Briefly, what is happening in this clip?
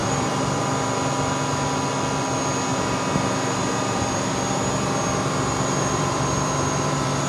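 CNC milling machine running: a steady machine hum with a thin high whine.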